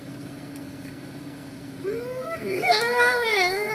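A young girl's voice making one long, drawn-out vocal sound, wavering up and down in pitch, starting about halfway in and lasting about two seconds. A steady low hum runs underneath.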